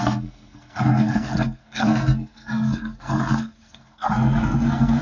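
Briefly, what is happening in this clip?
Water poured from a five-gallon bucket into an old well casing, falling down the shaft with a deep, hollow roar.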